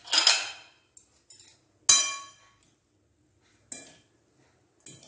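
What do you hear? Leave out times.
Metal fork clinking and scraping against a cut-glass salad bowl while tossing a grated vegetable salad: a run of separate clinks and scrapes.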